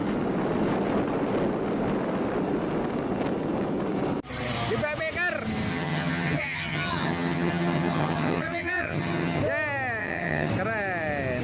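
Motorcycle riding noise with wind buffeting the microphone, an even rush of engine and road sound while travelling in a group of motorbikes. It cuts off suddenly about four seconds in, giving way to a man's voice calling out in bursts over passing motorbike traffic.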